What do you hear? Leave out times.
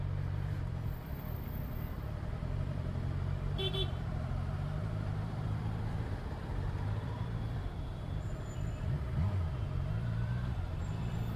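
Motorcycle engine running at low, varying speed while riding slowly through dense city traffic, with the surrounding traffic noise.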